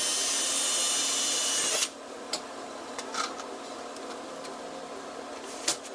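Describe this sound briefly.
Cordless drill fastening a wooden lantern mounting bracket to the wall.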